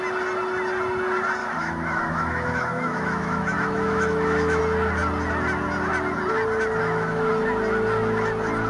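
A large flock of Canada geese honking all at once, a dense, continuous chorus of overlapping calls.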